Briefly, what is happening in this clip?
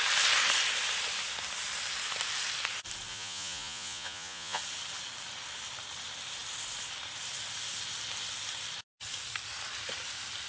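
Whole chicken searing in hot canola oil in a cast-iron Dutch oven.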